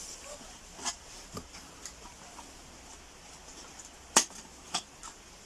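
A few faint, scattered clicks and ticks of a small screwdriver prying at the plastic clips and edge of a washing-machine control board to free it. The sharpest click comes a little under four and a half seconds in, with another about half a second later.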